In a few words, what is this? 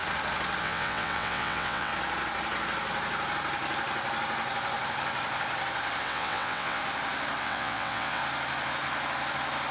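motorcycle engine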